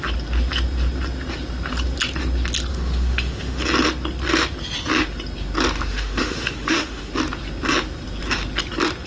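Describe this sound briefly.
A person eating fried egg on rice and tomato ramen: chewing and biting with many short, wet mouth clicks throughout.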